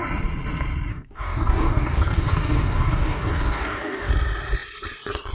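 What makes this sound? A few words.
bear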